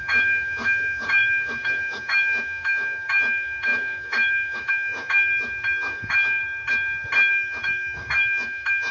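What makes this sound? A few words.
steam locomotive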